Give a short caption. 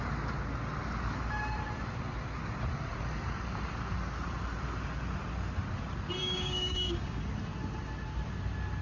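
Road traffic on a slushy, snow-covered city street.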